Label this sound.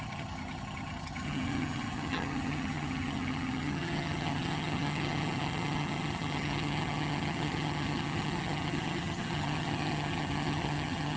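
tractor engine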